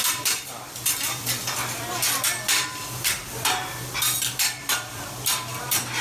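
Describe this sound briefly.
Teppanyaki chef's metal spatula and utensils clacking against each other and tapping on the steel griddle in quick, irregular strikes, over a steady low hum.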